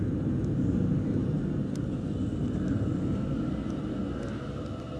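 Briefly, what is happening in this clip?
Low, steady rumbling noise that slowly fades, with a few faint clicks.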